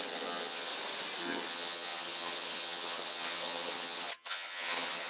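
A single sharp shot from a .22 PCP air rifle about four and a half seconds in, over a faint steady hiss.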